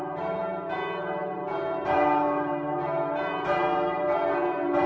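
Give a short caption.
Swinging church bells cast by Michiels of Tournai in 1957 are being rung.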